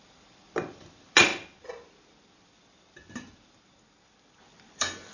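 A few sharp knocks of kitchen utensils against a stainless-steel frying pan, the loudest about one and a half seconds in. Near the end, the steady sizzle of tomato sauce frying in the pan.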